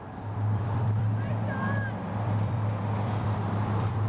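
Road traffic noise with a steady low engine hum that sets in about half a second in.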